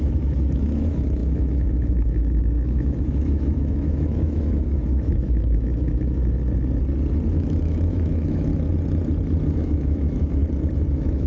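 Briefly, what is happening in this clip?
ATV engine running steadily during a trail ride under a constant low rumble.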